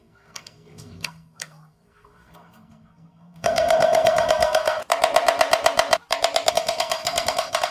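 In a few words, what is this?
hammer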